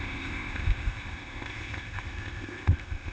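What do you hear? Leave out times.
Yamaha TT-R125 dirt bike's single-cylinder four-stroke engine running steadily.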